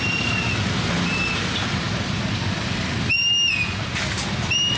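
Motorbike traffic running past at close range: a steady engine rumble and road noise. Several short high-pitched beeps cut through it, the longest and loudest about three seconds in.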